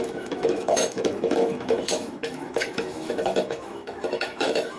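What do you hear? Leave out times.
Semolina and flour dough being kneaded by hand in a stainless steel bowl: many irregular short knocks and scrapes of dough and hand against the metal.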